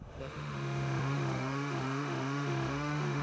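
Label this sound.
chainsaw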